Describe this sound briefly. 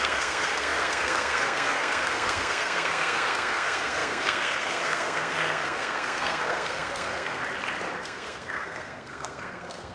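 Audience applauding.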